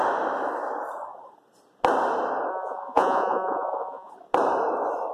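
Four sharp bangs, irregularly spaced, each followed by a long echo dying away in a large hard-walled hall.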